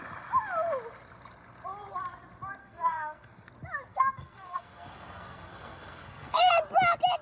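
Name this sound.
slip 'n slide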